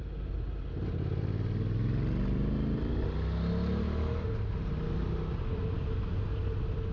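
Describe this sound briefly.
Honda NC750X motorcycle's parallel-twin engine heard while riding.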